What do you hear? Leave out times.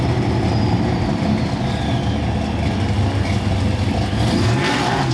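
2011 Ram 1500 pickup idling.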